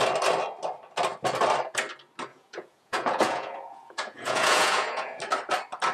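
Metal rattling, clattering and scraping as an Expert Grill 17.5" portable gas grill is flipped over and its wire fold-out legs are swung into place, with knocks against a wooden table. It comes as a run of clicks and scrapes, the longest about four and a half seconds in.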